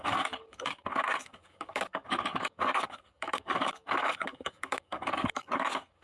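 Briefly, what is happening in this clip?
Clicks, taps and clatters of small plastic toy pieces on a miniature toy vending machine: toy coins dropped in, buttons pressed, and small toy cans rattling out into a plastic basket.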